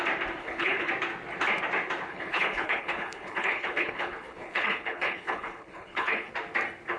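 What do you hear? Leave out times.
Slow-speed Listeroid diesel engine running down after being shut off.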